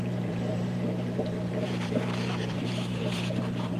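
Steady low hum of reef-aquarium equipment such as a pump, with a light haze of water and bubbling noise and small clicks over it.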